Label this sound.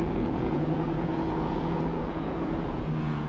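motorcycle engine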